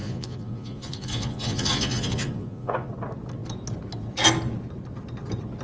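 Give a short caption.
A wrench working the body nuts off the studs of a split-body flanged ball valve: scattered sharp metallic clicks and clinks with short scraping stretches, as the nuts are spun off and the nuts and wrench are set down on a wooden workbench.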